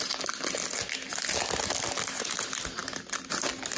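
Wrapper of a Prizm football card cello pack crinkling and tearing as it is opened by hand: a rapid, irregular crackle that thins out near the end.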